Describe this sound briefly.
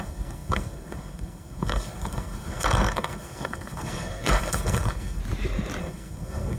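Plastic DVD case being handled and opened.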